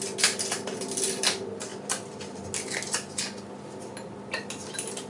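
Plastic ice cube tray being twisted by hand, the ice cubes cracking and snapping loose in a run of irregular sharp crackles and clicks.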